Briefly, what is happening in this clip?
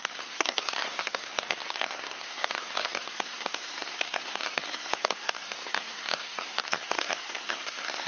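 Steady rain, with many separate drops striking close by in quick, dense, irregular ticks.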